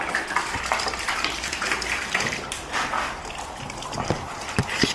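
Water running, with a few light knocks in the last second or so.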